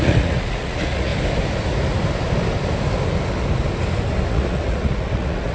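Surf from typhoon swell breaking and washing up a beach, a steady wash of water noise. Wind buffets the microphone with a low rumble, loudest just after the start.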